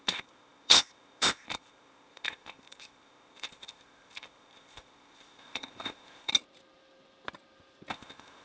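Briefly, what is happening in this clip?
Steel parts and hand tools being handled: many irregular sharp metallic clinks, taps and knocks, some louder than others, over a faint steady hum.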